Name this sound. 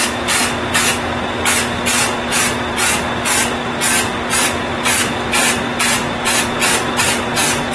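spray can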